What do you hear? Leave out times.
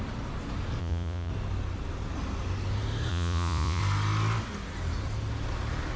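Road traffic on a city street.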